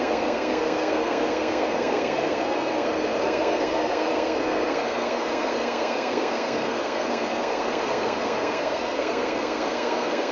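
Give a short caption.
Wire rod hot rolling mill stands running as they roll glowing steel bar: a loud, steady machine noise with a few faint steady whining tones in it.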